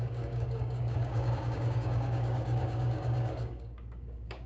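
Sewing machine running at a steady pace, stitching a straight seam through folded fabric with a fast, even stitch rhythm. It stops for under a second near the end, with a single click in the gap, then starts stitching again.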